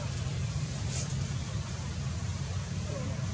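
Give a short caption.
Steady low rumble and hiss of outdoor background noise, with faint distant voices now and then.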